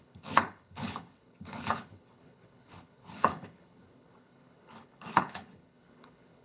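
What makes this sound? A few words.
knife chopping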